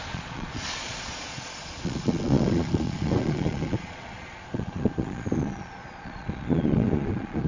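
Logging truck's air brakes releasing: a sudden loud hiss of air about a second in that fades over several seconds, with a thin whistle falling steadily in pitch, over uneven bursts of low engine rumble.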